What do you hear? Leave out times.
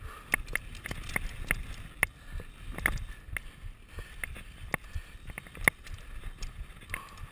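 Mountain bike clattering down a rough dirt trail at speed: trail chatter, a dense stream of sharp clicks and knocks from the bike over the ground, over tyre noise and a low rumble that swells a few times.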